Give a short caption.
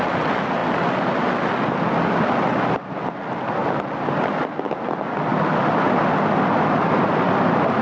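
Steady hiss of rain falling on trees, leaves and ground.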